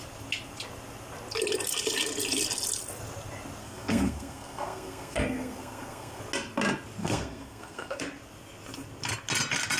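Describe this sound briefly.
An aluminium pressure cooker lid being set on the pot and twisted shut: scattered metal knocks and clicks, with several stretches of rattling and clattering.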